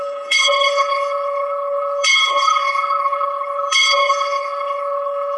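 A bell struck three times, about a second and a half apart, each stroke sharp at the start and ringing on, with the ring holding steady between strokes.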